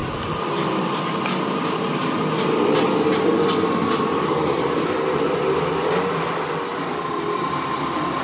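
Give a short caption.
Steady machine hum with a faint whine, under scattered clicks and scrapes from handwork.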